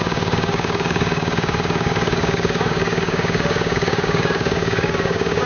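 Small engine of a two-wheeled walking tractor running steadily while it pulls a single-furrow plough, with a fast, even beat of firing pulses.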